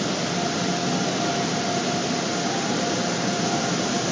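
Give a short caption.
Steady machinery noise of an automatic tunnel car wash heard from inside the car, with a faint steady hum and a few short clicks.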